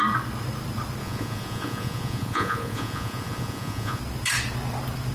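Three short, light clicks, about two seconds apart, of a caliper touching metal as it is set against a bell housing, over a steady low hum.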